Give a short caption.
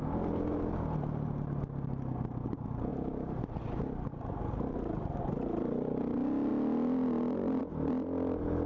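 Off-road enduro motorcycle engine heard from the bike itself, running hard with the revs rising and falling again and again as it is ridden along a rough dirt trail.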